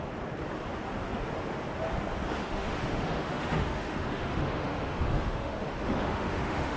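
Steady rush of churning whitewater in a river rapids ride channel, heard from aboard the raft.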